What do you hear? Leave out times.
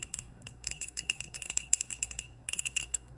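Long fingernail-style nail-ring tips tapping rapidly on a mug held right at the microphone: a dense, steady run of light ringing clinks.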